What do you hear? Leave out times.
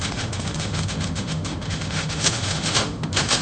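Spatula scraping and sliding under a baked cauliflower pizza crust to free it from parchment paper on a baking sheet, with the paper crinkling.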